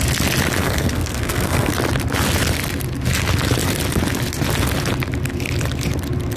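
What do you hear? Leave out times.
Clear plastic packaging crinkling and rustling in the hands as a taped, plastic-wrapped pack of gift bags is worked open.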